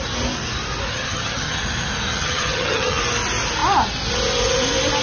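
Small toy quadcopter drone buzzing as it flies overhead at a distance, its pitch wavering. A short chirp comes about three and a half seconds in.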